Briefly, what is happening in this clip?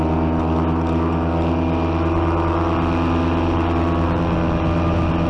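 Paramotor engine running steadily at low throttle.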